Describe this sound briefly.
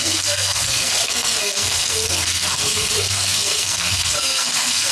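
Pieces of meat sizzling in a frying pan on a gas hob, stirred with a wooden spoon.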